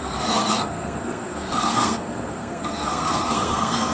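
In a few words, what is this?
file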